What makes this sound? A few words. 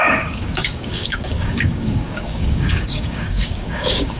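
dog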